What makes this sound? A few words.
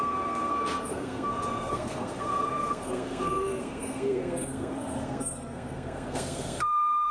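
bus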